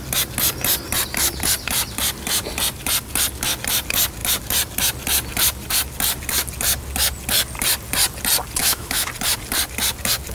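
Hand trigger spray bottle pumped rapidly, about four squirts a second, spraying deck cleaner onto a boat deck; the squirting stops near the end.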